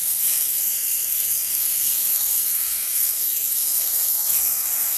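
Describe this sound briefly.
A steam cleaner jetting steam in a continuous high hiss that swells and eases slightly but never stops.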